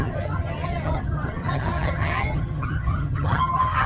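Passengers talking and exclaiming over one another in a railway coach, with a high rising cry about two seconds in, over a steady low rumble.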